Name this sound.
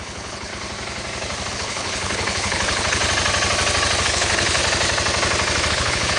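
motorcycle engine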